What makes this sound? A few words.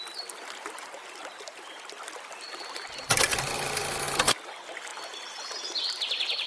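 birdsong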